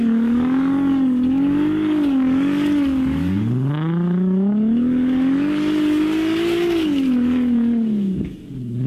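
Volkswagen Mk4 R32's 3.2-litre VR6 engine revving hard as the lifted car spins its wheels and slides in circles on grass. The revs waver high, drop sharply about three seconds in and climb back up, fall away near the end, and give one short blip just before the end.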